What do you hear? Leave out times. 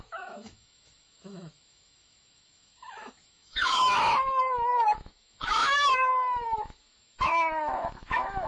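Staffordshire bull terrier crying in distress on its first night, with long bouts of high-pitched whining and howling cries that bend up and down in pitch.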